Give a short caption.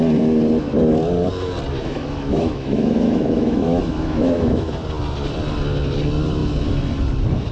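KTM 300 two-stroke dirt bike engine, ridden hard under throttle. Its pitch climbs and falls again and again, with brief drops where the throttle is cut between pulls.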